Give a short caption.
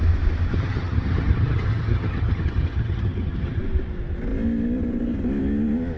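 Two-stroke motocross bike engine revving up and down hard as it is ridden round the track.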